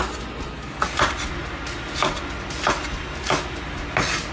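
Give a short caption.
Broad-bladed kitchen knife slicing bell peppers on a wooden cutting board.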